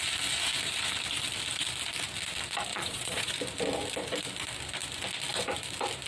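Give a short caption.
Fried rice sizzling steadily in a pan while a metal spoon and tongs stir it, with irregular clinks and scrapes of metal on the pan.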